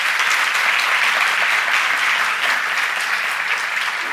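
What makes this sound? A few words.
audience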